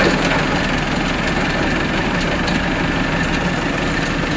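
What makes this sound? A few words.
forklift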